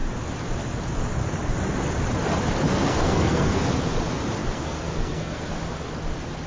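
Wind buffeting the microphone over small waves washing against jetty boulders, swelling louder for a second or so about two and a half seconds in.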